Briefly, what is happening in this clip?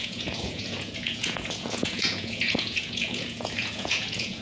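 A group of cats eating wet food together: a dense, steady patter of small wet chewing and licking clicks.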